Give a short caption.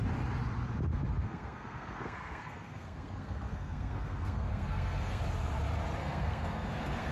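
Steady low rumble of passing vehicles.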